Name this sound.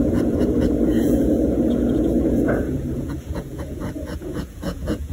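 paintbrush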